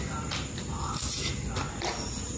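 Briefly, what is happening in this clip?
Thick cassava peel being pulled and torn away from the root by hand: a series of short, irregular tearing rasps.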